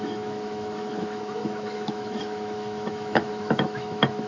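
A steady electrical-type hum on a few fixed tones, with a quick run of sharp wooden clicks and knocks about three to four seconds in, as timber and a wooden marking gauge are handled on the workbench.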